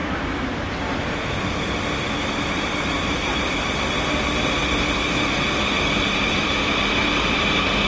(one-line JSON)
{"title": "Bournemouth train station, UK - Bournemouth train station", "date": "2012-10-11 17:09:00", "latitude": "50.73", "longitude": "-1.86", "altitude": "36", "timezone": "Europe/London"}